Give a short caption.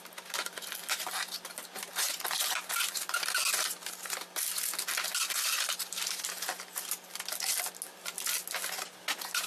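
Unboxing handling noise in irregular bursts.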